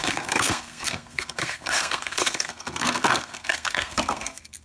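Plastic blister pack of a die-cast toy car being pulled and torn off its cardboard backing, with quick irregular crinkles and crackles that stop about four and a half seconds in.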